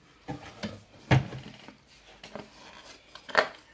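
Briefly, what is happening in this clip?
Hard plastic clicks and knocks, about eight of them at uneven intervals, as a small collectible figure is worked onto its plastic base.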